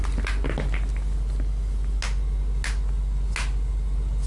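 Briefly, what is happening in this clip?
Frozen vegetables, hard as stone, clicking and knocking sharply against each other and against hands, about a dozen times at uneven intervals, over a steady low hum.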